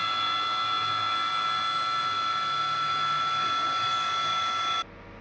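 End mill cutting an aluminium block on a manual milling machine, a steady high-pitched whine of several fixed tones over the cutting noise. About five seconds in it cuts off abruptly, leaving a much quieter steady machine noise.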